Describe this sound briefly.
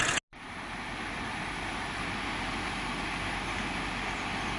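Several short outdoor clips joined by hard cuts, each carrying a steady rushing noise.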